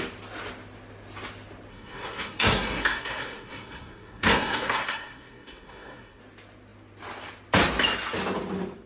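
Sledgehammer blows smashing a 1988 GE 26CT622 CRT television: four heavy hits, the last two closest together, each followed by the crunch and clinking of broken picture-tube glass.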